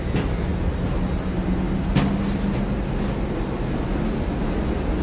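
Steady rumble of airport apron noise with a low steady hum, and sharp clicks about half a second and two seconds in.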